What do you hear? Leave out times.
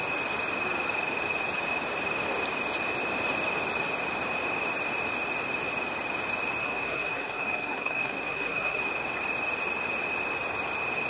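Night ambience of crickets: one continuous, unbroken high trill over a soft steady hiss.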